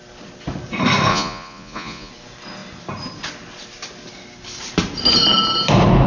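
Shop work on a truck's dual rear wheel: scattered metal clanks, knocks and thuds as the wheel is handled and pulled off. About five seconds in, a louder, steady rushing noise with a thin high whine starts and runs on to the end.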